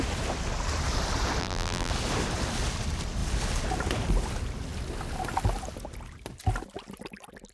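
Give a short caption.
Steady wind and sea-surf noise.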